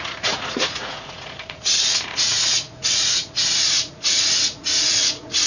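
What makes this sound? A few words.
spray can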